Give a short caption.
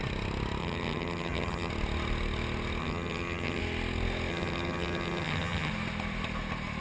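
Go-kart engine heard from the kart itself, revving up as it accelerates and dropping in pitch as it slows, several times over.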